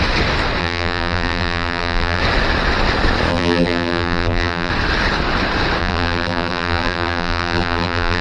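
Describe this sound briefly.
Wind rushing over an action camera's microphone on a bicycle rolling along at about 21–24 mph, a steady loud rush.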